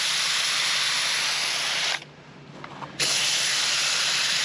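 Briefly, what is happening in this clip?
IK Foam Pro 2+ hand-pump foam sprayer, dry pick-up tip fitted, spraying thick foam with a steady loud hiss.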